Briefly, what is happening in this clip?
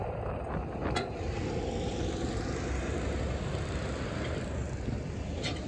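Heavy diesel dump trucks with trailers passing close by, with steady engine and tyre noise.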